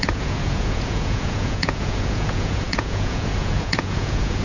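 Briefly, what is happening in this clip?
Computer mouse button clicking.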